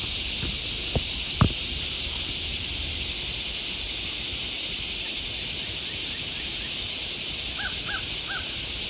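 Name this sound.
crow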